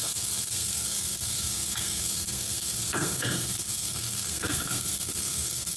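Butter sizzling as it melts in a hot stainless steel saucepan, a steady hiss, with a few short clicks as more butter is added from a measuring spoon, about one and a half to four and a half seconds in.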